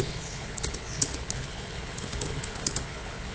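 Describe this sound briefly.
Computer keyboard typing.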